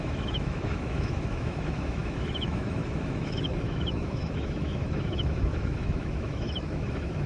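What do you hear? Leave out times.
Steady low wind rumble on the microphone.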